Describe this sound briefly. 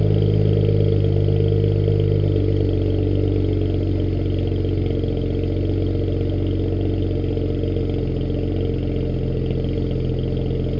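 BMW 335i's turbocharged inline-six idling through catless downpipes after a cold start.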